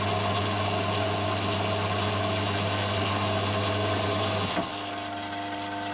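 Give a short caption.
Myford ML7 lathe running a 50mm boring head through a 20 thou boring cut in steel, a steady mechanical running noise with a strong low hum.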